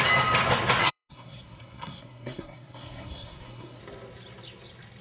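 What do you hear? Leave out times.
Passenger train rolling past, its wheels clattering over rail joints with a brief wheel squeal.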